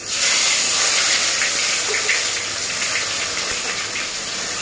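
Chopped tomatoes dropped into hot oil in a wok, sizzling with light crackling. The sizzle starts suddenly just after the start and eases a little as it goes on.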